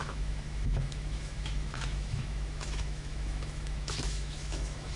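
Scissors cutting a sheet of sticker vinyl: a few separate snips with light paper rustling, and a sharper click near the end.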